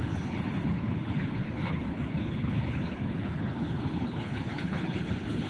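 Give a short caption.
Freight train of oil tank wagons rolling past close by: a steady, loud rumble and clatter of steel wheels on the rails.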